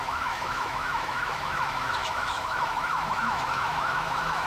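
Emergency-vehicle siren in a fast up-and-down yelp, repeating about three times a second.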